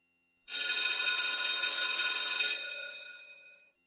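Electric school bell ringing loudly with a fast, rattling flutter, starting about a second in, then cutting off and ringing out over about a second.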